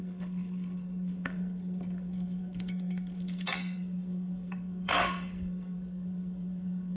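Kitchen clatter: a few sharp knocks of hard things on cookware, two of them loud, about three and a half and five seconds in, the second with a short ring. Under them runs a steady low hum.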